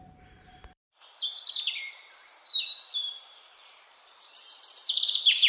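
Lovebirds' shrill chirping calls, starting about half a second in: short falling chirps, then a rapid run of chirps near the end that cuts off sharply.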